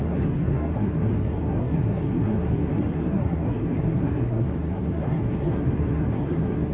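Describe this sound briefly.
Steady, unchanging cabin noise inside a Boeing 737-800: the drone of its CFM56-7B engines heard through the fuselage, with a low hum underneath.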